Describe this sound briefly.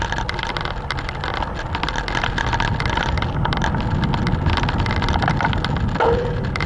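Road bicycle being ridden uphill on asphalt, picked up by a camera mounted on the rider or bike: steady tyre and wind noise with many small rattling ticks.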